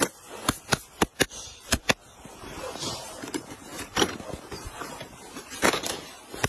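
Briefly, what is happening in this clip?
Sharp plastic clicks and knocks with glove and snow rustling as a radio-controlled short-course truck is handled and turned over on snow by hand; its motor is not running.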